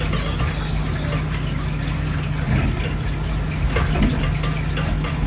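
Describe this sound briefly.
Water running steadily to flush a kitchen drain pipe, an even rushing hiss with a few faint ticks and a steady low hum beneath it.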